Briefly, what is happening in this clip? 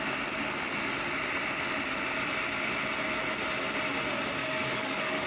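Bombardier CRJ-900's two rear-mounted General Electric CF34 turbofans at takeoff thrust during the takeoff roll.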